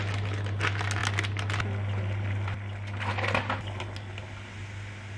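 Plastic instant-noodle packet crinkling as it is handled and opened, then a seasoning sachet torn open about three seconds in, over a steady low hum.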